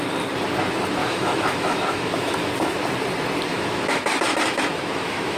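Wooden spatula stirring and scraping a thick masala paste frying in a nonstick kadai. About four seconds in comes a quick run of about six sharp knocks: the spatula tapped against the pan.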